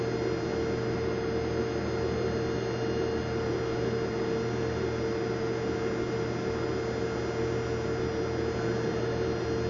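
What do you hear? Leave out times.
A steady hum: one strong constant tone over an even hiss, with fainter steady tones above it.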